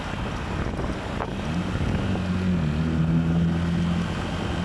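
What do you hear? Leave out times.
Motorcycle engine running while being ridden, its note rising and falling repeatedly as the rider opens and closes the throttle through the gears, with wind noise on the phone's microphone.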